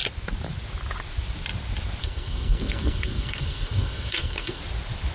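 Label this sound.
gunshot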